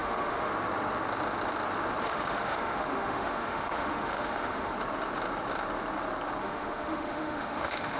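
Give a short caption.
Car driving along, its engine and tyre noise running steadily.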